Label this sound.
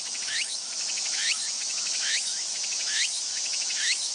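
cicada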